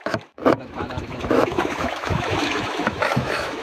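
A knife chopping red onion on a ceramic plate, behind a loud steady rushing of sea water that comes in about half a second in.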